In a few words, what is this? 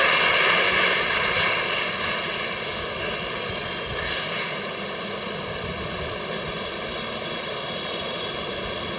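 noise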